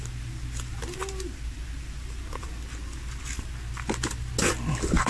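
Paperback manga volumes handled in a cardboard box, their paper pages flipped, giving a handful of short rustles and taps from about four seconds in over a quiet, steady room hum.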